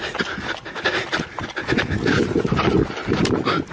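Rapid, heavy panting breaths, mixed with irregular rustling and bumping.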